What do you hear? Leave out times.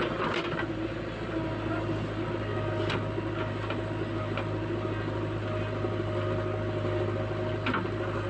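JCB backhoe loader's diesel engine running steadily under load as the backhoe digs soil and swings it over a trolley.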